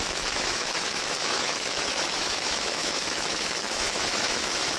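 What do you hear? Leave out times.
Heavy rain falling onto standing floodwater over a concrete courtyard floor, drops pattering steadily on the water.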